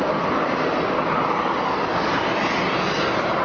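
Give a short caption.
Steady jet aircraft engine noise on an airport apron.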